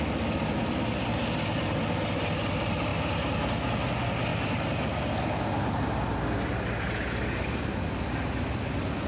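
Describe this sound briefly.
Class 47 diesel locomotive's engine running as it passes hauling a freight train, giving way to the steady rumble and clatter of a long rake of covered wagons rolling over the rail joints.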